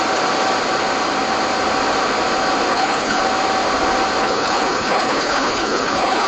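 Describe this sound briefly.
Fire engines' motors and pumps running hard to feed hose and ladder streams: a loud, unchanging mechanical drone with a hiss and a few steady whining tones.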